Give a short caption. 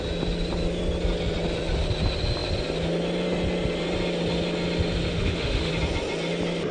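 Electric motors and gear drivetrains of RC rock crawlers whining as they drive, the pitch rising and falling with the throttle.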